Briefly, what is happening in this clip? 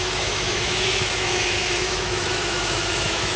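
Walkera Runner 250 racing quadcopter's motors and propellers whining in flight.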